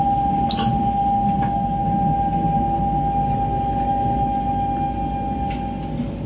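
Siemens C651 train's traction inverter and motors whining as it brakes into a station: one steady high-pitched whine that fades out about six seconds in, over the low rumble of the car, with a click about half a second in.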